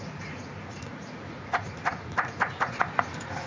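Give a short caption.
Kitchen knife tapping on a wooden chopping board as a peeled mango is diced, in three quick runs of light strokes, the last run the fastest.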